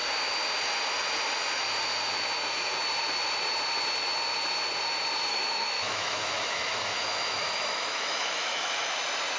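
Bandsaw running and cutting through the end of a forged steel bar: a steady dense hiss with a thin high whine on top, at an even level throughout. The sound shifts slightly about five and a half seconds in.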